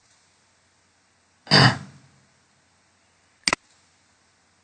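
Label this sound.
mouse click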